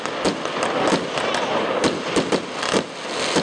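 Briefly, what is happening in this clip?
Fireworks going off: a rapid, irregular run of sharp bangs and pops from aerial bursts.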